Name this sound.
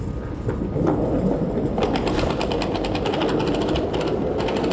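creeper wheels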